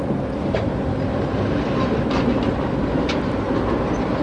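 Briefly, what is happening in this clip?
Passenger train running steadily at speed, heard from inside the car: a continuous rumble of wheels on rail.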